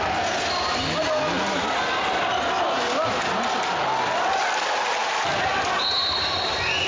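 Basketball bouncing on a hardwood court in a large gym, with spectators' voices and shouts throughout.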